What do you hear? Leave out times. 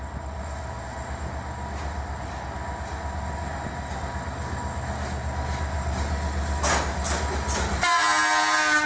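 Romanian CFR Class 65 (GM) diesel-electric locomotive running with a steady low engine drone.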